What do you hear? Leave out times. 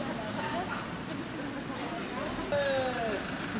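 Street traffic with a car close by and people talking among themselves in the background.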